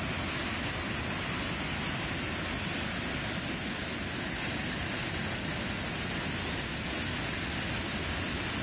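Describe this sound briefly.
Sol Duc Falls in heavy flow: water plunging into a narrow rock gorge, making a deep, steady, unbroken rush.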